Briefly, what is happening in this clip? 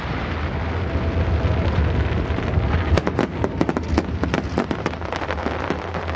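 Large fireworks display: many shells bursting in quick, continuous succession, a dense run of bangs and crackling pops over a steady low rumble.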